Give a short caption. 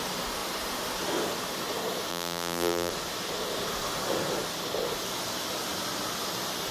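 Pressure washer running, its jet of water hissing against a car's body panels over the steady drone of the pump.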